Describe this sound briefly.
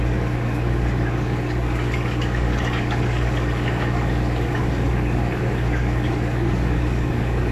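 Aquarium air bubbles burbling steadily in the tank water, over a steady low hum.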